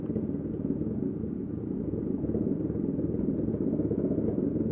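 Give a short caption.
A rubber bouncy ball on a rubber band whirling in circles on a hardwood floor around a hand-held ball.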